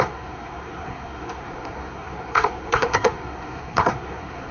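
Keys being struck on an Apple IIGS keyboard, typed in short bursts: a couple of keystrokes right at the start, a quick run of about six a little past two and a half seconds in, and two more about four seconds in.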